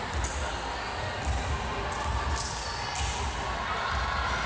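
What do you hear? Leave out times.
Echoing gymnasium din: indistinct voices of players and spectators with scattered thuds of a volleyball bouncing on the hardwood floor.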